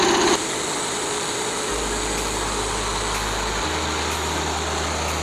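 Frontier OS27 portable band sawmill's gasoline engine running steadily. It drops suddenly in level about half a second in and then runs on more quietly.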